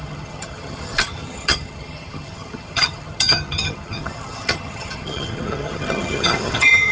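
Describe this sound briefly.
Hammer blows on metal during truck tyre work.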